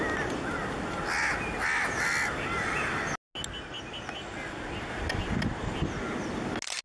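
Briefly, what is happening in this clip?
Crows cawing repeatedly, short harsh calls at intervals, over a steady background rumble.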